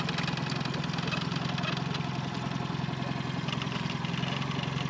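Small boat's outboard engine running steadily at low speed, an even engine hum with a fast, regular pulse.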